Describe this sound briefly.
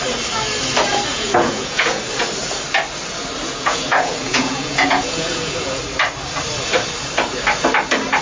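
Steady hiss of steam in the cab of LMS Princess Royal class Pacific 6201 'Princess Elizabeth'.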